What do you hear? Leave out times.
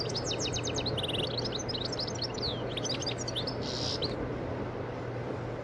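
A small bird chirping and trilling in two bouts of quick, high-pitched phrases, over a steady low hum.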